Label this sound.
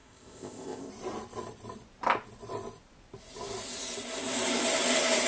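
bandsaw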